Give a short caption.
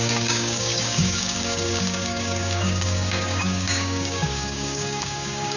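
Chopped vegetables frying and sizzling in an aluminium pressure cooker while a steel ladle stirs them, with frequent sharp scrapes and knocks of the ladle against the pot.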